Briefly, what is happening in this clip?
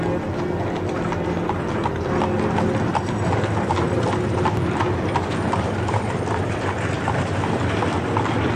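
Horses' hooves clip-clopping as horse-drawn carriages pass: a steady stream of hoof strikes over street noise.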